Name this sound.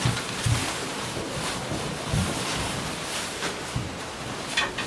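fabric handling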